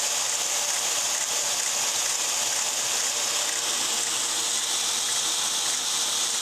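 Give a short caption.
Lego model steam engine running: its plastic valve gear, connecting rod, crosshead and flywheel turn over continuously, giving a steady mechanical whir with a fine rattle of plastic parts and a constant hum.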